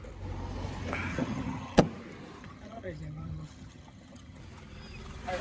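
A small hatchback's car door shut once, a single sharp thud about one and a half seconds in, over a low steady hum.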